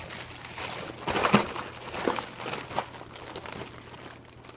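Mylar foil balloon crinkling as it is handled, with the loudest burst of crinkling about one and a half seconds in.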